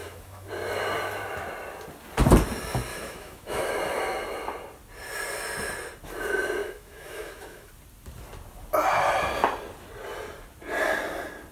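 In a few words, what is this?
breathing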